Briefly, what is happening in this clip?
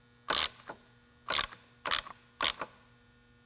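Hand ratchet with an 11 mm socket clicking as it tightens the terminal nut on a circuit breaker.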